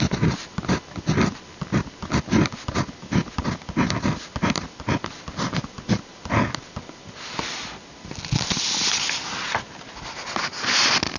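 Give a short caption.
Ballpoint pen writing on notebook paper: a close, steady run of short scratching strokes.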